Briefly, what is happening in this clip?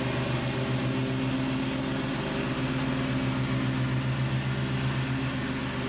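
Gravely zero-turn riding mower's engine running steadily at mowing speed with the blades cutting thick grass, a constant drone at an unchanging pitch.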